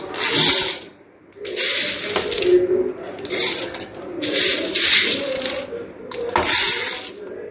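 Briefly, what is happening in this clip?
Dry roasted toor dal, peppercorns and garlic rattling on a steel plate and into a steel mixer-grinder jar as handfuls are scooped up and dropped in, in about six short bursts.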